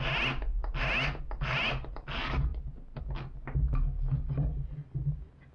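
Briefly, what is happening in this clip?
A small metal part rubbed back and forth on a fine-grit (2500) abrasive sheet, about four strong strokes. Lighter scrapes and clicks follow as a flip stop is slid and set on its aluminium track.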